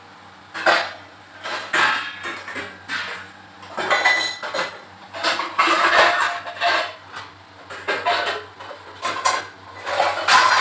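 Steel pots and utensils clattering as they are rummaged through in a basket: irregular clanks and knocks, starting about half a second in.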